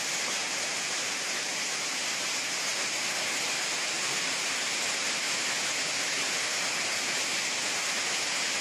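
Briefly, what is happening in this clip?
Heavy hailstorm: hail and rain pouring down in a dense, steady rush of noise.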